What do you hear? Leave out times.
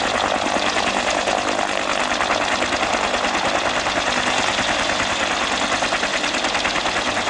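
Fuji-Bell 204B-2 helicopter's single turboshaft engine running during start-up, with its two-bladed main rotor turning and making a fast, even thumping.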